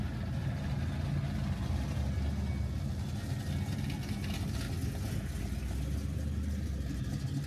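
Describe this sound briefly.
Car engine running with a steady low rumble.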